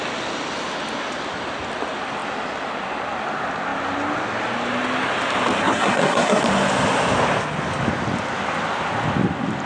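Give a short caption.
Road traffic passing close by.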